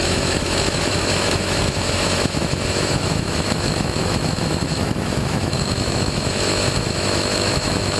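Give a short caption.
Dirt-track race car's engine running hard lap after lap, its pitch rising and falling gently through the turns, heard through the car's onboard camera. The engine is running unrestricted, without its restrictor plate.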